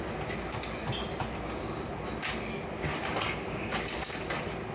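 Slime being kneaded and pressed by hands on a countertop, giving off irregular sticky clicks and small pops, about half a dozen, with the busiest stretch in the second half.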